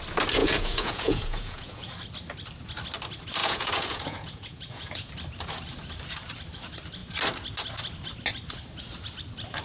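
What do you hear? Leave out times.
Thin split bamboo strips clicking, rustling and scraping against each other as a basket is woven by hand, with a few sharper snaps.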